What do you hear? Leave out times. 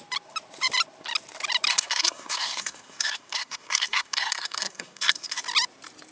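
Rapid, high-pitched squeaky chatter and clatter, as of a fast-forwarded workshop recording with its sounds sped up.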